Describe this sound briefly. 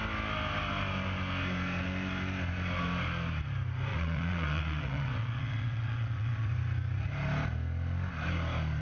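Ducati 1199 Panigale's Superquadro V-twin heard onboard at speed, with wind rush.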